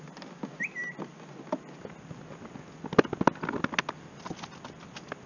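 Plastic clicks, taps and light knocks as hands pry pop rivets and pull loose the plastic body panels of a Honda Rancher 350 ATV. The clicks are busiest about two and a half to three and a half seconds in.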